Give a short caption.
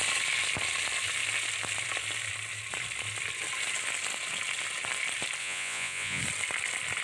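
Chicken pieces frying in hot oil in an earthenware pot, a dense steady sizzle with many scattered pops and crackles.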